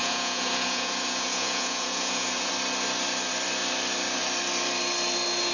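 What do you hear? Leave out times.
Tornado Tools electric pressure washer's motor and pump running with a steady hum.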